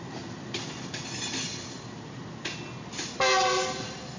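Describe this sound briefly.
Pakistan Railways Green Line passenger express running through the station.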